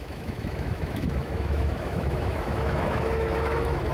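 Steady low rumble of a vehicle on the road, with wind noise on the phone's microphone.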